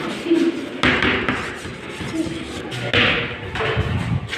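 A few scattered knocks and taps over faint murmuring voices in a classroom.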